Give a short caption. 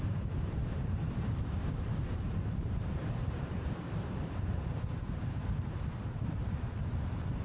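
Wind rushing over the microphone of a helmet-mounted DJI Osmo Action 4 on a moving bicycle: a steady, loud low rumble.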